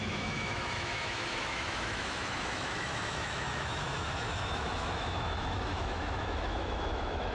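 Boeing 747 freighter's four turbofan engines running as it rolls along the runway: a steady, loud jet roar with a high whine that slides slightly lower in pitch over the first few seconds.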